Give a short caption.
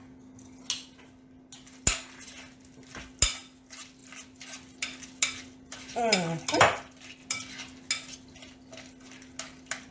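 A thick cream cheese and crab mixture being stirred in a glass mixing bowl: irregular clicks, taps and scrapes of the utensil against the glass.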